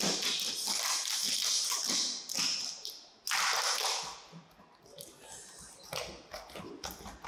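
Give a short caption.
Saman dance body percussion: a row of kneeling dancers clapping their hands and slapping their chests in tight unison, in rhythmic phrases separated by brief pauses.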